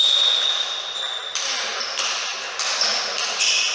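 Table tennis rally: the celluloid ball is struck back and forth by the rackets and bounces on the table. The hits are sharp and come every half second to a second, each followed by a ringing tone echoing in a large hall.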